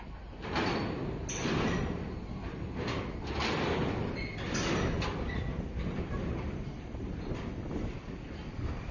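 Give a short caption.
Heavy intercity buses moving on a ferry pier.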